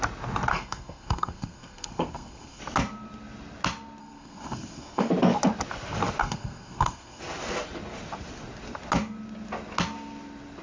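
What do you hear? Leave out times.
Polaroid 250 Automatic Land Camera's shutter being cocked and fired over and over: a series of sharp mechanical clicks, several trailing a brief springy ring, with softer handling clicks in between.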